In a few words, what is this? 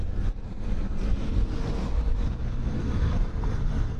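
car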